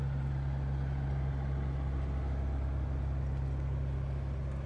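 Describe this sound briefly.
Steady low rumble of road traffic.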